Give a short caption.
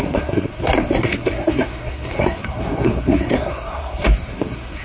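Scattered light clicks and knocks of a ring light's phone mount being handled and adjusted upward.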